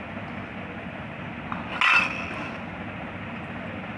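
A single short, sharp clink of a stainless steel bowl being set down, about two seconds in, over a steady faint background hiss.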